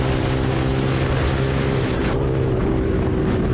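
Yamaha R15's single-cylinder engine running at steady revs while the bike cruises, with wind rushing over the microphone.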